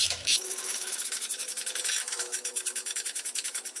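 Small hand ratchet clicking rapidly and evenly, about ten clicks a second, as it is worked back and forth to tighten the nut of a V-band clamp.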